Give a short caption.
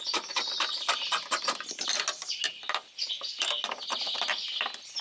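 Hand work on bamboo: a rapid, irregular run of sharp clicks and knocks.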